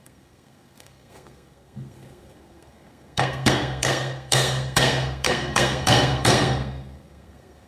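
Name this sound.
hammer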